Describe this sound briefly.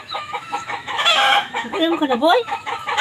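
Chickens clucking and roosters crowing, one call after another with barely a pause.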